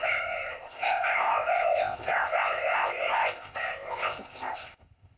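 Husky vocalizing in long, wavering howl-like yowls, in two stretches that stop about four and a half seconds in.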